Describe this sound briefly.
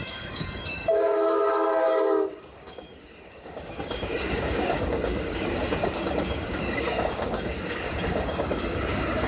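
Passenger train horn sounding a chord: three shorter blasts.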